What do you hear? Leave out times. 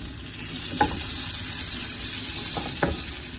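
A stick of butter melting and sizzling in a hot nonstick frying pan: a steady frying hiss with a few sharp pops or clicks now and then.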